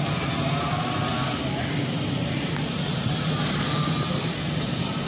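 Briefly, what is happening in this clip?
Steady outdoor roar of a jet aircraft passing overhead, slowly fading, over a low steady hum.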